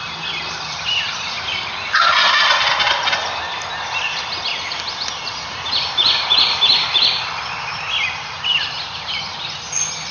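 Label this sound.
wild turkey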